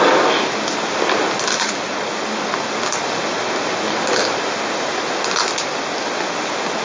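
Leopard tortoise biting and chewing a thornless prickly pear cactus pad: a few sharp, crisp snaps spread through, the loudest a little before halfway and two in quick succession about five seconds in.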